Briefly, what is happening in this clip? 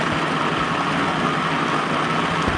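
Food processor motor running steadily, blending a thick cherry and date purée.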